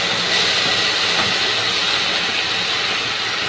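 Ginger-cumin paste dropped into hot oil in a wok with whole cumin, dried red chillies and bay leaves, sizzling as it hits the oil. The loud hiss jumps up suddenly a fraction of half a second in and then holds steady.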